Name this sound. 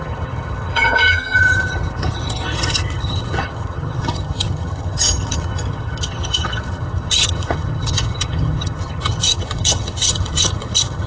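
ratchet wrench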